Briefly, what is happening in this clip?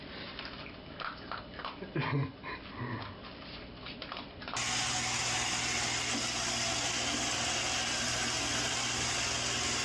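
An English bulldog puppy eating off a plate, with a few short grunts.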